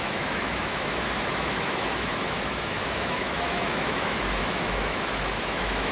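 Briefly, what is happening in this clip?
Steady, loud rushing noise, even from low to high.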